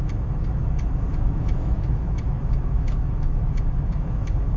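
Car turn-signal indicator ticking steadily, about three clicks a second, over the low engine and road rumble inside a Honda Fit's cabin.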